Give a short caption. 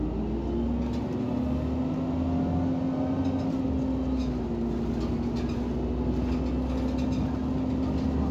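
Irisbus Citelis 18 articulated bus, with an Iveco Cursor 8 natural-gas engine and Voith D854.3 automatic gearbox, running under way.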